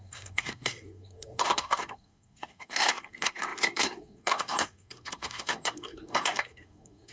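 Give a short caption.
Rustling, scraping and handling of small items as gear is packed back into a container.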